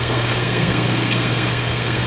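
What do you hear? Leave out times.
Plastic slotted spoon stirring ground meat and sliced onions in a nonstick skillet, knocking and scraping the pan in scattered light clicks.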